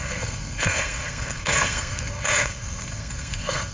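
A hand hoe chopping into soil and dry grass: three sharp strikes a little under a second apart, then a fainter one near the end.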